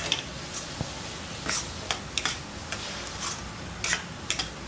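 A metal ladle scrapes and taps against a kadhai as a thick onion-garlic masala with chopped tomatoes is stirred and fried. The sound is faint, with irregular clicks.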